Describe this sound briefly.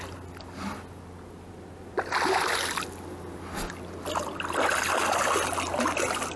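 A hooked largemouth bass splashing and thrashing at the water's surface in repeated bursts as it is fought in beside a small boat.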